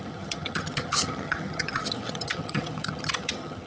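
Computer keyboard being typed on: irregular, separate keystrokes, a dozen or more, with a quick cluster near the end.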